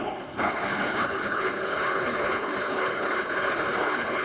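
KitchenAid Artisan tilt-head stand mixer switching on about half a second in, then running steadily at low speed (speed 2) as its wire whisk beats muffin batter, with a high, even motor whine.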